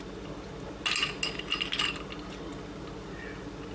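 A cluster of light metallic clinks about a second in, from a ring of metal measuring spoons handled as tablespoons of ice water are spooned into the pie-crust flour, over a steady low hum.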